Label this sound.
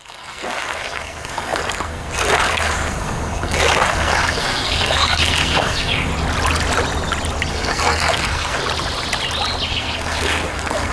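river water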